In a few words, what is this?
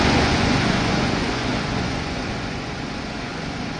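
fire engine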